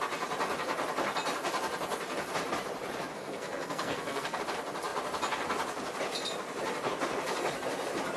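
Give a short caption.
A steam-hauled heritage train running along the line, heard from inside the coach: a steady clatter of wheels on the rails.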